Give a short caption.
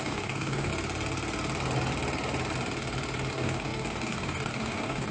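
Homemade miniature steam engine running fast, its piston and crank making a rapid, even clatter as the flywheel spins.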